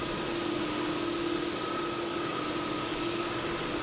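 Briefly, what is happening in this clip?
Boeing 787-9's GE GEnx-1B turbofan engines running at taxi idle: a steady jet whine with a hum and a higher ringing tone over a rushing noise.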